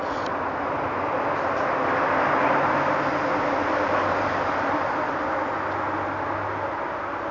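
A passing vehicle some way off: a steady rushing noise with a low hum that swells over the first three seconds and then slowly fades.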